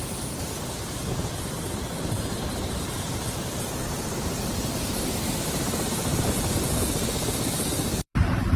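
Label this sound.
helicopter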